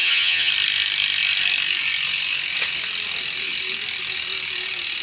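Sword performance rear hub, a six-pawl freehub, freewheeling as the rear wheel coasts with the pedals still: the pawls make a fast, loud, high-pitched ratcheting buzz that eases slightly over the seconds.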